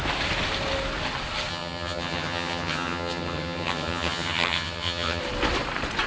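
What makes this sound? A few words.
mountain bike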